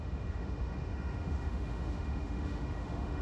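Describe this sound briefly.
Union Pacific diesel locomotive sounding its horn at a grade crossing: two short blasts.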